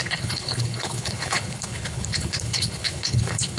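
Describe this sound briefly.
Close-up mouth sounds of a person chewing a mouthful of rice and braised chicken: soft wet clicks and smacks.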